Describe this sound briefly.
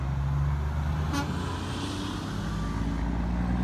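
Heavy diesel semi trucks, a Kenworth and a long-hood Peterbilt among them, accelerating past one after another, their engine note climbing and dropping back several times as they shift up through the gears.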